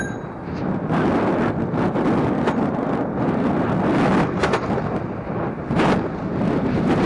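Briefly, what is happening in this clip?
Heavy wind buffeting on the microphone of a camera riding on a moving e-scooter.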